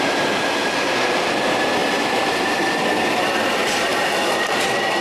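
Container wagons of a long freight train passing at speed: a steady, loud rumble of steel wheels on the rails, with a thin whine slowly rising in pitch and a few sharp clicks in the last two seconds.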